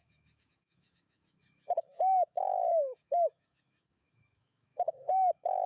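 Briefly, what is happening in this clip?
Spotted dove (tekukur) calling.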